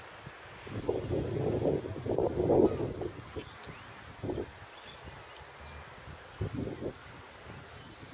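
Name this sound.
wind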